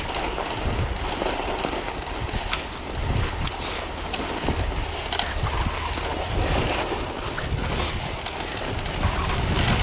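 Wind rumbling on the microphone of a cyclocross bike ridden over packed snow, with tyre noise and scattered clicks and knocks from the bike over the rough surface. The noise grows a little louder near the end.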